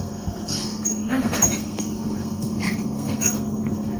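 Small puppy making whimpering play noises and snuffles while tossing and slapping a stuffed teddy bear about on carpet, in short irregular bursts over a steady low hum.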